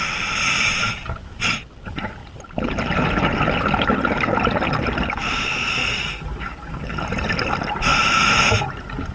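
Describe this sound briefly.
A scuba diver breathing underwater through an open-circuit regulator.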